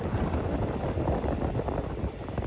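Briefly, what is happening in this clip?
Passenger train running along the line, heard from on board the carriage.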